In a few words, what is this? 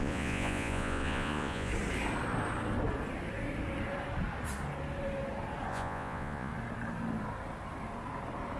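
traffic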